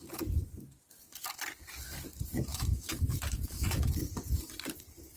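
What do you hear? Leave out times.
Plastic and brass pipe fittings being screwed together by hand, giving scattered light clicks and scrapes of the threads and parts, with bursts of low rumble from wind on the microphone.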